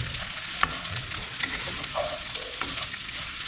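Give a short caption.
Diced zucchini sizzling in hot oil in a clay cazuela, stirred with a wooden spatula. The spatula scrapes through the pieces and knocks lightly against the pot a couple of times.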